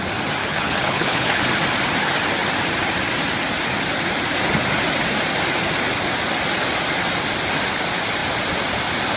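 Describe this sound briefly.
Ocean surf breaking and washing ashore.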